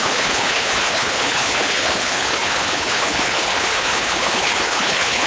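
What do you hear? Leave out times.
Steady rush of running water.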